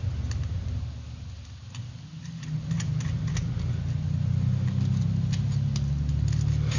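Small steel nut and washer being turned by hand onto a bolt through a circuit board, giving scattered faint metallic clicks and ticks, with a quick cluster of clicks near the end. A low steady hum lies underneath.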